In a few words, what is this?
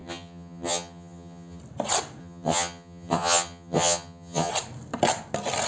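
utensil on tray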